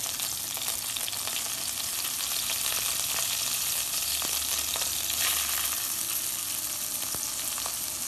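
Rice frying in hot ghee with whole spices in a nonstick kadai: a steady sizzle, with a few faint clicks.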